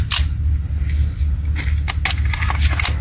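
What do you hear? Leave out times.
Steady low rumble of wind on the microphone, with a few short clicks.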